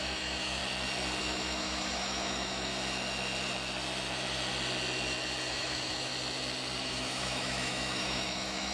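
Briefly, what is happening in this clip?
Rupes LHR21 long-throw random-orbital polisher running at a steady speed with an orange foam cutting pad on car paint: an even whir with a thin high whine over it.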